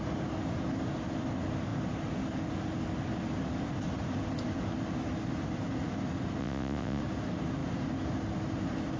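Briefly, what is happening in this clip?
Fire trucks' diesel engines running steadily: a loud, even drone with a constant low hum.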